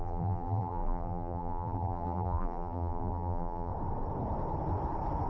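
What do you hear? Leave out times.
Rushing, churning water of a wild-river water-slide channel carrying a rider, a loud steady wash.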